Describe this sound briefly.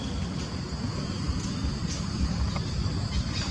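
Outdoor ambience with a steady high insect drone.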